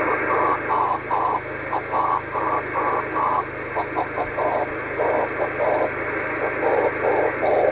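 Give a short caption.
OH3SHF 10 GHz beacon signal scattered back from rain, heard as receiver audio: a hissing, smeared tone near 1 kHz over radio noise.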